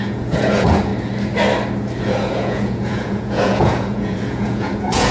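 Dull thumps of feet and hands landing on a wooden floor during burpees and broad jumps: several scattered impacts, the loudest and sharpest about four and a half seconds in, over a faint steady low hum.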